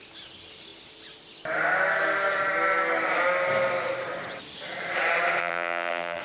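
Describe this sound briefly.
A flock of ewe lambs bleating, with many calls overlapping continuously.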